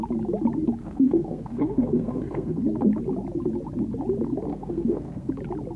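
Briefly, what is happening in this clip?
Muffled underwater water sound.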